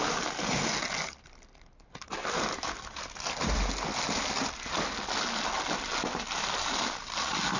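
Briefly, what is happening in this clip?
Clear plastic garment packets crinkling and rustling as a stack is handled and one pack is pulled open.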